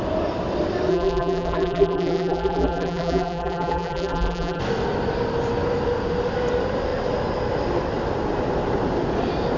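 Keio 9000 series electric train running at speed through an underground station without stopping, heard from inside the car: steady wheel and track rumble with a traction motor whine that rises slowly.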